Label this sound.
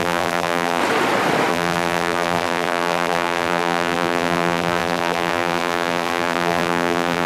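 stream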